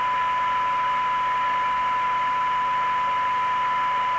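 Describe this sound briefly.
TTI TCB550 CB radio receiving a weak FM test signal: a steady 1 kHz test tone over receiver hiss and a low hum. The signal sits near the set's sensitivity limit while its receive coils are tuned for best SINAD.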